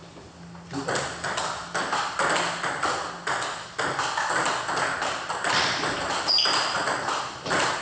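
Table tennis balls clicking off bats and tables in rallies: quick, irregular pops, several a second, starting about half a second in.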